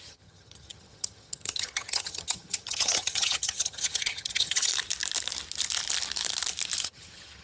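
A printed plastic wrapper crinkling and tearing as it is peeled off a surprise egg's plastic capsule. The dense crackling rustle lasts about five seconds and stops abruptly. A single sharp click follows near the end.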